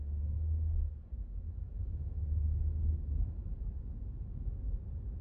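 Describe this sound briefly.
Car engine and road rumble. A fairly quiet low rumble of traffic while waiting.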